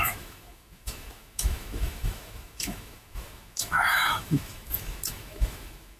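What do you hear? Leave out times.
Eating crisp young mango: scattered crunching bites and clicking chewing sounds.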